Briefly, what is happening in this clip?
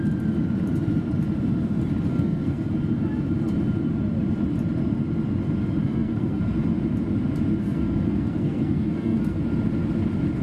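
Cabin noise of a Boeing 767-300 rolling along the runway after landing.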